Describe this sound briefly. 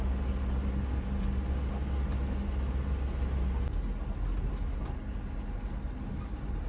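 Dump truck's diesel engine running while driving, heard from inside the cab with road rumble.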